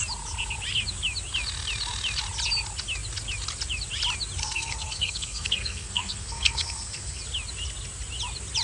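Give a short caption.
Night-time wildlife chorus in the bush: many short, falling chirps repeating rapidly.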